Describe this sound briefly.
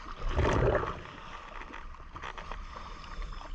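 Choppy sea water sloshing and splashing around a camera at the surface.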